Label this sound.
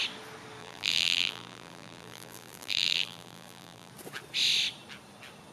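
bird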